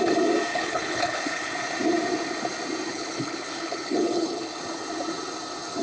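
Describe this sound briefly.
Muffled underwater sound picked up by a camera held below the sea surface: water sloshing and gurgling around the housing, with a steady faint hum and a few irregular swells.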